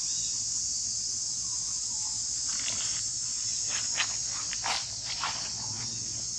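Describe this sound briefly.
A steady high-pitched drone from a chorus of insects, running without a break, with scattered faint clicks and rustles from the monkeys handling a plastic bucket.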